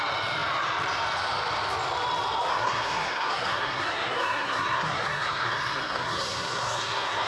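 Basketball game sounds in a large, echoing gym: a basketball bouncing on the hardwood court amid indistinct voices.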